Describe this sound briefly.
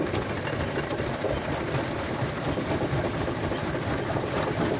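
Stone crusher working iron ore.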